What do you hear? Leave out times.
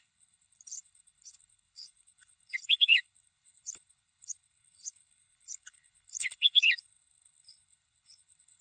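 Red-whiskered bulbuls calling at the nest.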